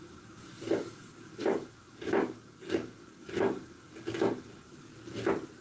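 Kitchen knife chopping onion on a wooden cutting board: about eight knocks of the blade on the board, one every second or so, starting about half a second in.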